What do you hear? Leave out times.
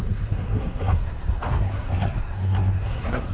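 Steady low rumble of the Sunrise Express, a 285-series electric sleeper train, running, heard inside a sleeping compartment.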